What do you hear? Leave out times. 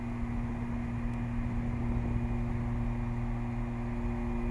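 Beechcraft Baron 58's twin piston engines and propellers droning steadily in cruise flight.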